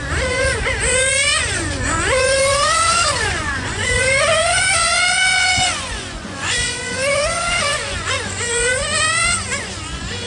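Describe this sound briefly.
A Serpent Viper 989 1/8-scale nitro RC car's small two-stroke glow engine making a high-pitched whine, revving up along the straights and dropping off into the corners, over and over.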